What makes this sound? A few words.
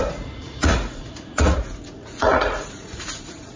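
cutting board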